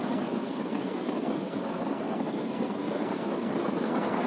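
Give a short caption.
Drone BLDC motor spinning a two-blade propeller as a fan.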